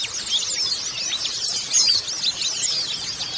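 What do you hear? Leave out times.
A colony of white-eyes (pleci) twittering together: an unbroken chorus of many high, thin, overlapping chirps.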